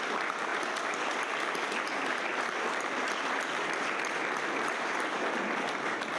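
A roomful of people applauding, steady and sustained.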